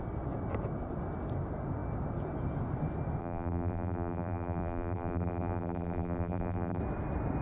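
Boeing 747-400 freighter's four jet engines at takeoff thrust during the takeoff roll: a steady distant rumble that grows slowly louder, with a faint steady high whine above it.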